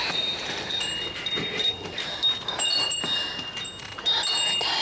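Small bells tinkling irregularly in short high rings, with light knocks among them.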